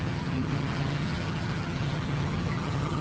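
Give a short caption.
Large tractor's diesel engine running steadily under load as it pulls a rotary tiller through dry rice stubble, passing close by. A steady low hum with the churning noise of the tiller over it.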